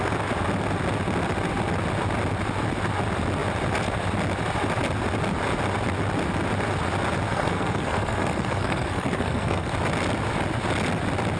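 Onboard sound of a turbine-powered unlimited hydroplane running at racing speed: a loud, steady rush of engine noise mixed with wind buffeting the microphone and hull spray.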